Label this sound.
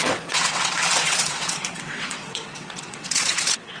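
paper bag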